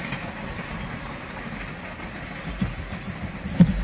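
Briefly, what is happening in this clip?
Sierra Railway No. 3, a 4-6-0 steam locomotive, working past with its passenger train: a steady low rumble of the engine and cars.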